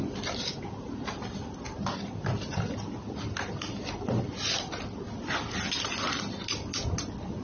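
Cardboard burger box being opened and a paper-wrapped burger lifted out: scattered rustles, crinkles and sharp clicks of card and wrapping paper, the sharpest about five and a half seconds in.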